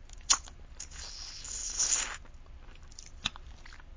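Close-miked mouth sounds on a stick of yellow rock candy. There is one sharp crack about half a second in, then a longer noisy stretch of crunching and wet mouth sounds that peaks about two seconds in, and a smaller click near the end.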